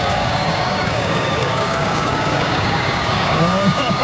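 Large crowd cheering, a steady wash of many voices with scattered whoops and shouts.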